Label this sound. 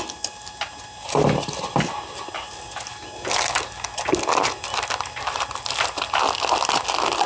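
plastic bag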